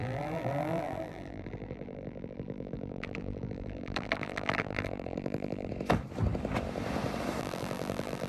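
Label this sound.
chainsaw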